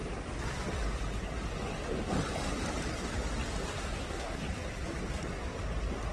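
Steady rush of wind on the microphone mixed with sea water washing and splashing, heard from a small boat out at sea.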